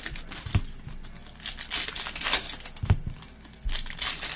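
Foil trading-card pack wrappers crinkling and tearing as they are ripped open by hand, in repeated rustling bursts. A couple of dull bumps are heard under them.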